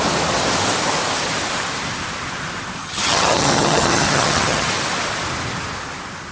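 Ocean waves washing ashore, quietly: one wash of surf fades away, then a new wave surges in about three seconds in and slowly recedes.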